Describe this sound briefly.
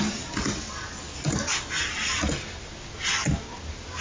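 Computer keyboard keys tapped one at a time while a number is entered: about a dozen short, separate clicks at an uneven, unhurried pace.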